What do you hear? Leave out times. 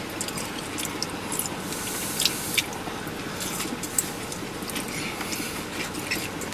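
A person biting into and chewing a breaded fried chicken tender: scattered short, soft clicks of the mouth and breading over a low, steady hum.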